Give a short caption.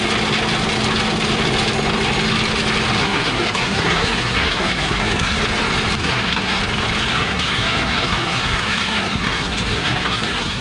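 Tractor engine running a PTO-driven flail mower as it shreds pruned orchard brush into mulch: a steady engine and rotor hum under a constant crackle and clatter of branches being chopped.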